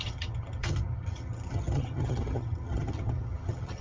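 Wire strippers working on a small automotive wire, with one sharp snap about half a second in and light handling noise over a low, steady hum.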